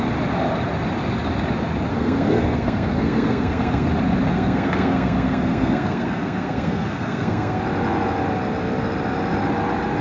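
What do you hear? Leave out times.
A pack of motorcycles riding together at low speed, heard from within the group: a steady mass of engine noise, with engine notes rising and falling gently as riders open and close the throttle.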